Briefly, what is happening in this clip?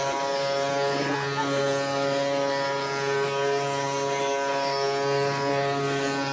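Wooden ox cart (carro de boi) singing: the turning wooden axle rubbing in its wooden bearings gives a loud, steady, droning whine with many overtones, holding one pitch throughout.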